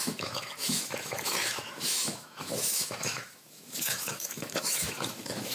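A Boston terrier play-biting at a hand, making short noisy bursts and snaps at irregular intervals.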